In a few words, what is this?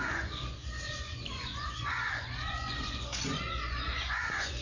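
crow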